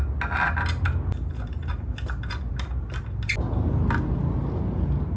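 Hand screwdriver turning a screw into the solid oak base, a string of small clicks and scrapes with rougher grinding in the second half.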